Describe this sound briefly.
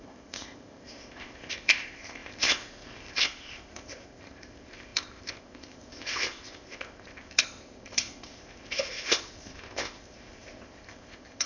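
Close-miked eating sounds: chewing with many short, irregular mouth clicks as sauce-covered boiled potatoes and corn are eaten.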